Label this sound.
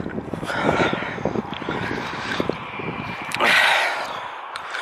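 footsteps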